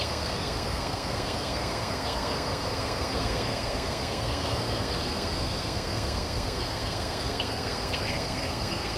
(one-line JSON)
{"title": "Taomi Ln., Puli Township, Taiwan - Birds singing", "date": "2015-09-04 06:31:00", "description": "Early morning, Bird calls\nZoom H2n MS+XY", "latitude": "23.94", "longitude": "120.94", "altitude": "455", "timezone": "Asia/Taipei"}